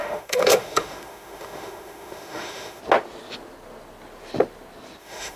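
Hi-Tech modular panel lift being let down and handled: a few separate metal clicks and knocks, the sharpest a little past halfway, with quiet between them.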